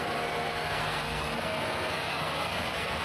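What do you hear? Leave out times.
Loaded Scania P440 6x6 dump truck, its 13-litre straight-six diesel pulling hard through mud, the engine note rising and falling as it works.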